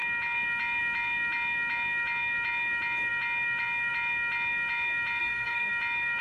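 Railroad grade-crossing bell ringing steadily at about four strokes a second, over the low rumble of a freight train's boxcars rolling past.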